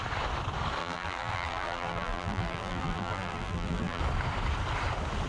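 Wind buffeting a GoPro's microphone while skiing downhill, with the steady hiss of skis sliding on snow. The rush grows a little louder near the end.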